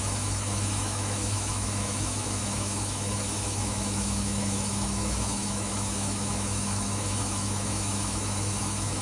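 Front-loading washing machine in its wash cycle, the drum turning laundry through soapy water with a steady low motor hum.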